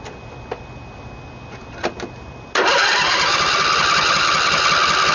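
Electric starter cranking the Briggs & Stratton 24 HP twin-cylinder Intek engine of a Craftsman riding mower, starting suddenly about three seconds in and going steadily without the engine catching: the fuel pump is still filling the drained carburetor.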